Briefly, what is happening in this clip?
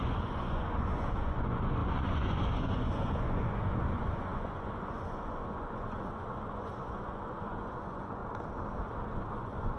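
Wind rushing over the microphone of a camera moving along a road, mixed with road and traffic rumble.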